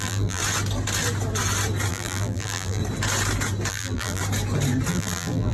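Many camera shutters firing in rapid, overlapping bursts from a press pack at a photo call, several clicks a second without pause, over a steady low hum.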